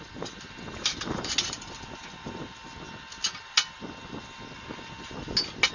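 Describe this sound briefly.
Steel shovel blade and tube handle pieces clinking and knocking against a steel welding table as they are moved and set down: a few sharp metallic knocks spread apart.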